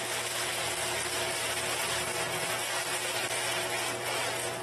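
Clear cellophane wrapping around a flower bouquet crinkling and rustling as it is handled, a string of irregular crackles.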